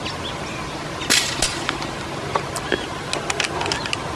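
A .22 PCP air rifle fires one shot about a second in, a sharp crack followed a third of a second later by a second sharp crack, then a few faint light clicks.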